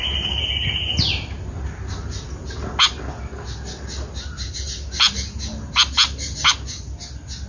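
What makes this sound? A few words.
bird cage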